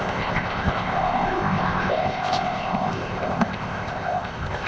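Landini tractor's diesel engine running steadily under load while pulling a mounted plough, with a faint wavering whine over the rumble. A sharp clatter near the end is the loudest moment.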